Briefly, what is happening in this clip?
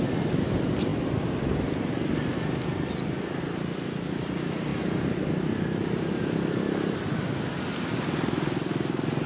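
An engine drones steadily at a distance, a low even hum that hardly changes.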